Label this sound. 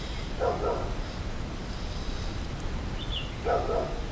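dog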